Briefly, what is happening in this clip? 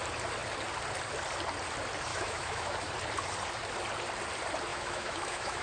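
River water running over a shallow cobble riffle: a steady rushing and trickling. Beneath it is a low rumble that swells and fades.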